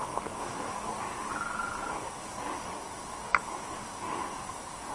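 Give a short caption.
Steady outdoor background hiss with a high, even insect-like buzz. Three short sharp clicks break it.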